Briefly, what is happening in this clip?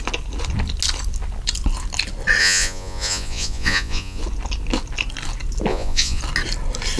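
Close-miked eating: a person biting and chewing fried food, many short crunchy sounds in an uneven stream.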